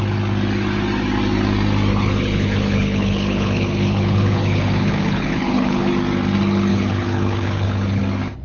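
Cargo barge's engine running hard at a steady pitch, with the rush of churned water from its propeller wash as it passes close by. About eight and a half seconds in, it cuts off abruptly to quieter wind and water.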